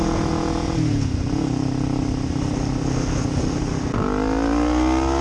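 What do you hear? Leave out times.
Kawasaki sport motorcycle's engine running on the road, climbing in pitch as it accelerates and dropping as it eases off.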